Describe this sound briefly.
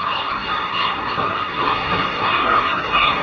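A flock of gulls calling.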